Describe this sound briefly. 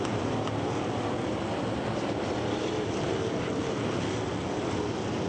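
A pack of bomber-class dirt-track stock cars racing past, many engines running hard together in a loud, steady drone.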